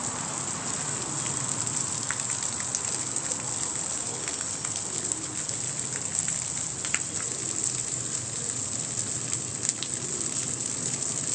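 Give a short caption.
Small ornamental park fountain splashing steadily into its basin, a continuous hissing gush of falling water.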